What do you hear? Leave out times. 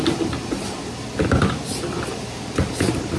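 Irregular light clicks and knocks of a butter knife chipping hard cocoa butter into smaller chunks, with pieces tapping against a plastic bucket.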